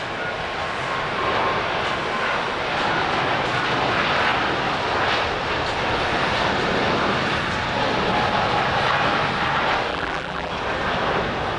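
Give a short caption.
Boeing 777-300ER's GE90-115B jet engines at takeoff power.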